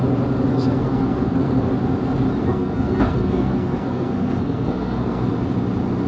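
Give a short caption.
Mercedes-Benz Citaro G C2 articulated bus's diesel engine idling at a standstill.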